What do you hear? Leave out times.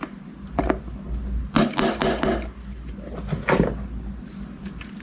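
Clear glossy slime being handled and mixed by hand, giving sticky clicks, pops and squelches. It starts with sparse clicks.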